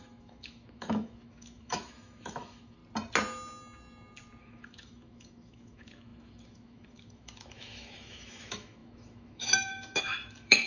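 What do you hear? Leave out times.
A metal spoon clinking and scraping against a stainless steel bowl while stew and rice are scooped and eaten. The clicks come scattered, some ringing briefly.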